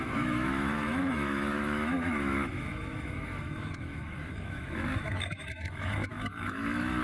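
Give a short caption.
Honda TRX450R quad's single-cylinder four-stroke engine running hard at full throttle, its pitch climbing again and again as it pulls through the gears, easing off briefly a few times between pulls.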